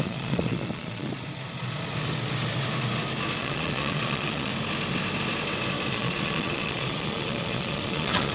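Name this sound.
excavator engine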